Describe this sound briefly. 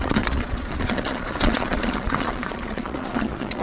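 Mountain bike clattering over loose rocks on a rough single-track descent: a fast mechanical rattle of the bike and its parts, with many small knocks from tyres hitting stones.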